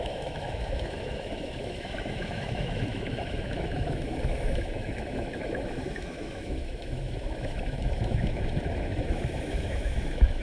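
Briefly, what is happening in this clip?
Muffled underwater rumble heard through a GoPro camera held beneath the surface, steady and low.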